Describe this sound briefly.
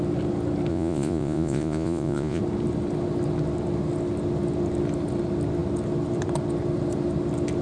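Cats crunching dry kibble, with many small irregular crunching clicks, over a steady low hum.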